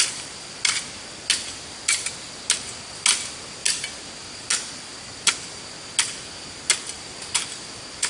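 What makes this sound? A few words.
knocking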